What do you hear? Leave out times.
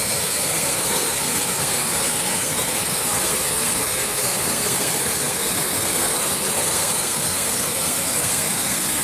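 Water cascading over rocks in a small waterfall: a steady rush of falling water.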